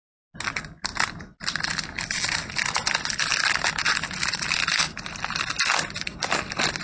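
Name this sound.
foil wrapper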